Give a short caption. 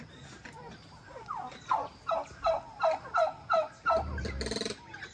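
Aviary birds calling.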